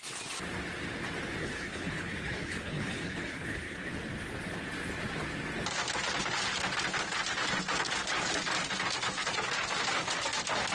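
Heavy rain and hail storm: a steady rush of rain, then, from about five and a half seconds in, a denser run of many sharp hits, as of hailstones striking a surface.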